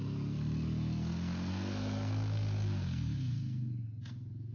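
Quad bike (ATV) engine revving hard while stuck in deep mud, its pitch climbing for about two seconds, holding, then dropping back, with a rushing noise of spinning tyres and flung mud over it. A single sharp knock comes near the end.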